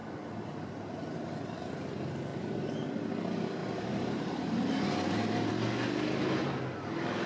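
Pacific National NR-class diesel-electric locomotives hauling an intermodal freight train, their engines running with a steady low drone as the train approaches, growing louder about four and a half seconds in.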